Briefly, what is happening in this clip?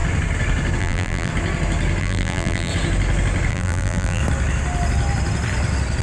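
Rural outdoor ambience of insects chirring steadily, with occasional short chirps over a low steady rumble.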